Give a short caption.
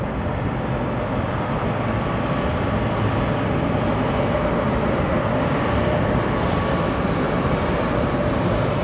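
Passenger trains rolling slowly over the points and crossings of a station approach, a steady rumble of wheels.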